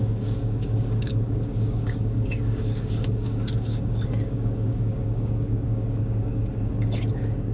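Steady low hum of a running car heard inside its cabin, even in level throughout, with a few faint clicks and rustles over it.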